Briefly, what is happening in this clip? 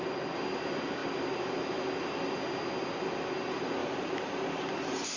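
The Citizen M20 CNC Swiss lathe runs with a steady hum and several fixed tones.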